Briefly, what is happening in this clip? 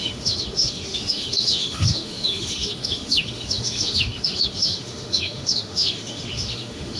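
Many small birds chirping without a break, a dense chorus of quick, high chirps.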